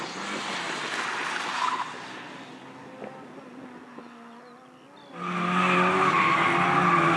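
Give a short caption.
Racing engines in several cuts.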